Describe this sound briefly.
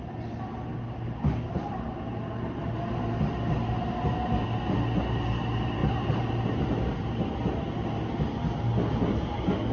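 JR West 227 series electric train running along the platform close by.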